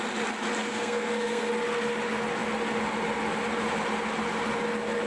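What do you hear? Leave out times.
Soybean cracking and hull-separating machine running steadily: a constant motor hum over the rushing of cracked soybeans streaming down its chute.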